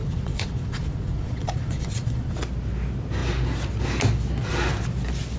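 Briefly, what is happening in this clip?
Trading cards being handled and slid through a stack: faint rustling and light taps.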